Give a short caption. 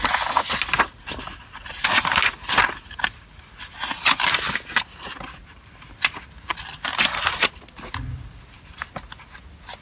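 Pages of an old paper desk diary being turned one after another.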